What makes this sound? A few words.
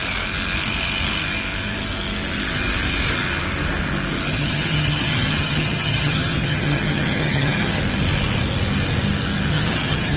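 motor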